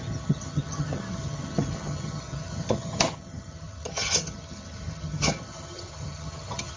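Socket wrench and pipe wrench clinking and knocking on a water pump motor's shaft as the impeller is unscrewed. Irregular sharp metallic clicks, a handful spaced about a second apart.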